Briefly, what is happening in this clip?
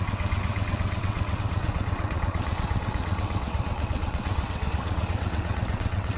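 Small fishing boat's engine running steadily under way.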